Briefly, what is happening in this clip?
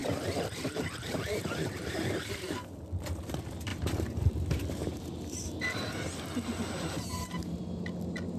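Axial Ryft RBX10 RC rock bouncer's electric drive motor whining as it revs up and down in repeated bursts, with the tyres spinning and scrabbling over rock and loose dirt on a steep climb.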